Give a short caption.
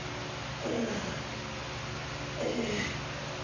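A man grunting with effort on each dumbbell curl.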